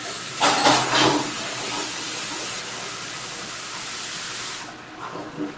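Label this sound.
tap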